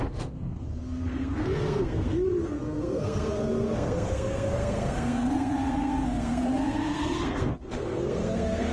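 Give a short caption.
FPV racing quadcopter's brushless motors whining through the onboard camera, the pitch rising and falling as the drone climbs and dives, over a low rumble.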